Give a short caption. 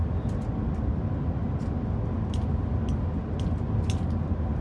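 Cabin noise of the Shanghai Transrapid maglev train running at about 350 km/h and slowing.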